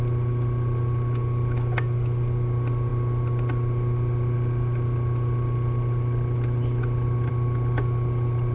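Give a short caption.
A loud, steady low electrical hum that never changes, with a few faint clicks of a screwdriver on the sewing machine's metal plate.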